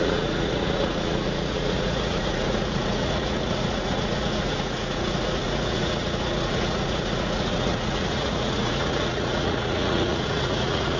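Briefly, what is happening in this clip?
MicroGrinding VKE 1040 pilot grinding mill running.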